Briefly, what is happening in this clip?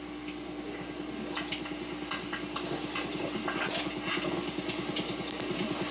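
A motor running steadily with a fast, even pulse, with scattered sharp clicks and taps over it.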